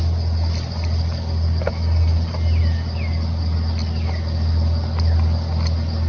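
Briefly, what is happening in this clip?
A steady high-pitched chorus of forest insects over a low steady rumble.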